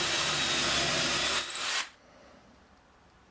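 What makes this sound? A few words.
power drill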